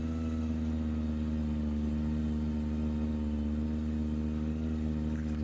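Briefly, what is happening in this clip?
Ventrac 4500Z compact tractor's engine running steadily at working throttle.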